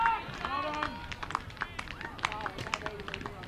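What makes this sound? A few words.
shouting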